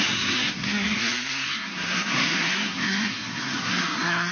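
Several motocross dirt bikes revving hard as they race past and pull away, their engine notes climbing and dropping back over and over.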